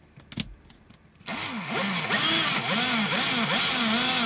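Cordless drill starting about one and a half seconds in, drilling a tiny pilot hole for self-tapping screws; its motor speed rises and falls unevenly, then holds steady near the end.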